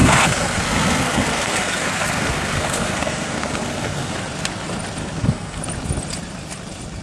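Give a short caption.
Nissan Patrol four-wheel drive towing a camper trailer drives past on a dirt track.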